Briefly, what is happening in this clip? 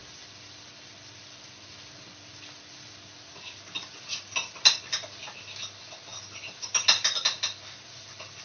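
Flour-coated salmon pieces frying in a little oil in a non-stick pan, a steady faint sizzle. Sharp clicks and clinks come scattered over it.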